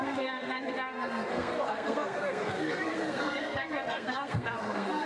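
Speech: voices talking over one another, with crowd chatter, in a large hall.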